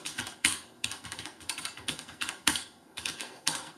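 Typing on a Vortex Tab75 mechanical keyboard with red linear switches, its keycaps fitted with rubber silencing O-rings: a quick, steady clatter of keystrokes with a few louder strokes among them.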